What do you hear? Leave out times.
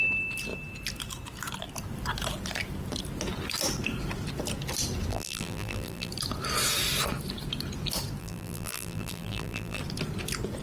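Close-up eating sounds of lala clams.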